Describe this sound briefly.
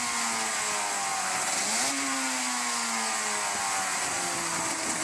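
Suter MMX 500 two-stroke V4 racing engine being blipped.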